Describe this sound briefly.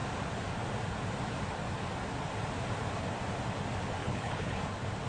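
River water pouring over a low weir and rushing white through concrete blocks, a loud, steady rush of water.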